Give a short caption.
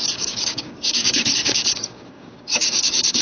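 Fine 400-grit sandpaper scrubbed by hand in quick back-and-forth strokes along the steel blade of a Swedish frameback straight razor, a steady scratchy rasp.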